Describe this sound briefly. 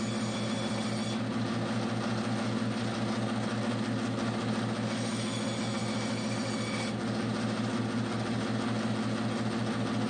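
Bandsaw running steadily with a constant motor hum.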